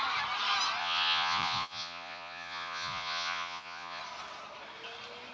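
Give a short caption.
A large mixed flock of gulls and other waterbirds calling in a dense, continuous chorus of many overlapping short cries.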